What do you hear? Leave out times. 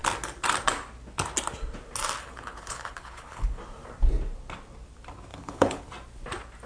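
Loose LEGO plastic pieces clicking and rattling as a hand picks through a pile of them and presses bricks onto a plate: a run of irregular small clicks and taps.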